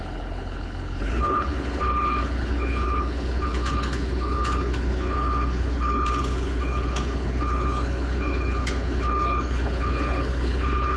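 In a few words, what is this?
backup alarm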